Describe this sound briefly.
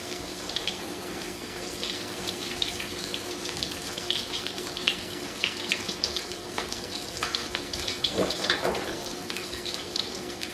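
Breaded cod fillets deep-frying in hot oil in a cast iron skillet: a steady crackling sizzle over a low steady hum.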